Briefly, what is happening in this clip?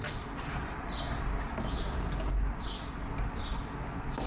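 Short high chirps, like small birds, recur over a low steady hum, with a few knocks and clatters.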